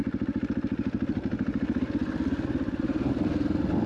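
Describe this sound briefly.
KTM 500 EXC dirt bike's single-cylinder four-stroke engine pulling the bike along a dirt trail, its revs rising and falling with the throttle, with rattling and scraping from the tyres and loose dirt. The clutch is hot and dragging a little, so the bike is slow to accelerate.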